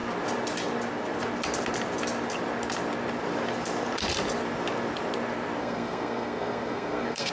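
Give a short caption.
Sparse small clicks and taps of a screwdriver and screws being worked into a cassette deck's tape transport during reassembly.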